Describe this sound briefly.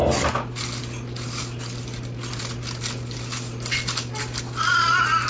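Rubber spatula scraping and tapping as soft dough is scraped out of a mixing bowl and spread in a foil-lined baking pan.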